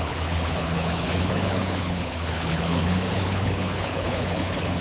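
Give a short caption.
A boat's motor running with a steady low hum that wavers now and then, over the rush of choppy water and wind.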